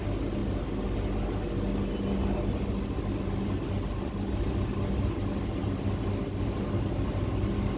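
EDM machine running with a steady low mechanical hum.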